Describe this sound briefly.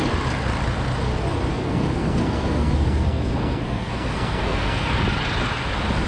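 Steady road traffic and wind rumble on a moving bike-mounted microphone.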